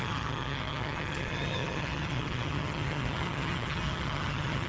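Busy street-market ambience: a steady rumble of motor traffic with faint voices of people nearby.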